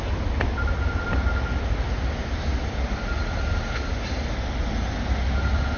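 Outdoor ambience with a steady low rumble, a few sharp ticks, and a short high-pitched tone held for about a second that comes three times.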